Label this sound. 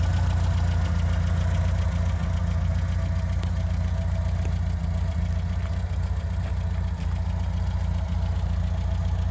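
car engine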